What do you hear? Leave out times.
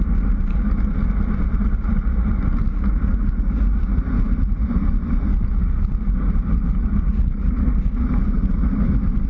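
Steady wind rushing over a GoPro's microphone as a bicycle descends fast on a paved mountain road. The sound is muffled and rumbling, with little high-end.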